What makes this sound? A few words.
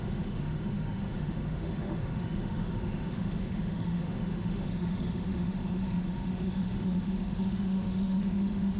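helicopter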